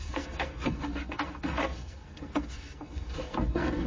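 Toyota pickup's dash pad clicking and knocking against the dashboard frame as it is wiggled loose, about nine irregular sharp clicks, the loudest about three and a half seconds in.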